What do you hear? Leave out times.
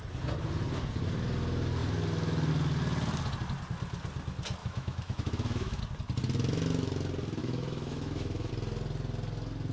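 Small motor scooter engine running close by in a narrow alley.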